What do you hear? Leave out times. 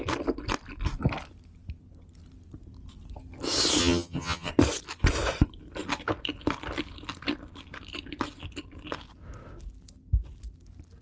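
Close-miked eating of spicy noodles: wet chewing and crunching, broken by several loud slurps as mouthfuls of noodles are sucked in.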